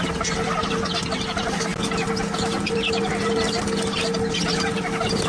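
Young turkeys and guinea fowl peeping and chirping as they peck at lettuce held out by hand, many short high calls overlapping throughout. A steady low hum runs underneath.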